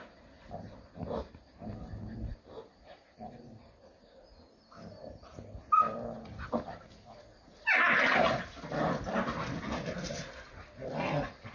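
Jindo dogs play-fighting, growling in short irregular bursts, with a brief lull and then a louder, rougher outburst about two-thirds of the way through.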